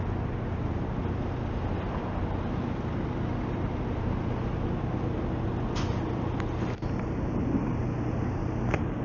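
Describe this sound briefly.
Steady low drone of heavy engines and road traffic.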